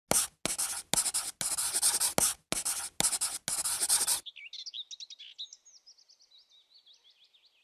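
Scratchy strokes of writing on paper, about seven separate strokes with short gaps between them, sounding as the handwritten logo draws itself. From a little past halfway, faint, quick, high-pitched bird chirps follow.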